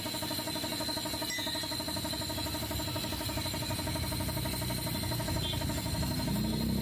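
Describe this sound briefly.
A motorcycle engine idling steadily.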